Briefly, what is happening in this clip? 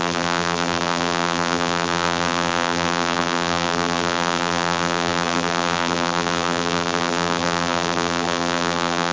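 Water pouring steadily over a stepped weir and rocky cascade, an even rushing noise.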